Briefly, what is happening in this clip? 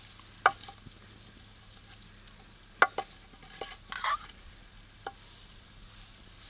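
Cooking-utensil sounds: a few scattered sharp knocks and clinks.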